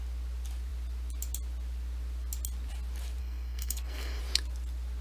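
Computer mouse clicking a handful of times, each click a quick press-and-release double tick, over a steady low hum.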